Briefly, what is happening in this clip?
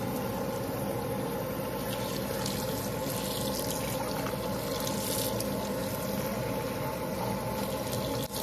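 Tap water running steadily and splashing onto wet hair as fingers work conditioner out of it, with a few faint clicks.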